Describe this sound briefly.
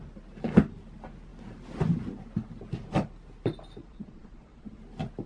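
Cardboard boxes rustling, scraping and knocking irregularly as cats shift about inside them, with a few sharper knocks.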